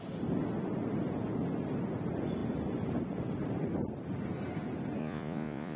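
Strong storm wind blowing hard across the phone's microphone: a loud, steady rushing noise.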